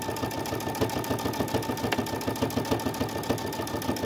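Brother Innov-is V5 sewing machine stitching steadily at speed: a fast, even rhythm of needle strokes over a constant motor whine.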